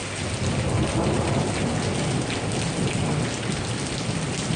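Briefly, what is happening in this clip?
Steady rain falling on the ground and surfaces.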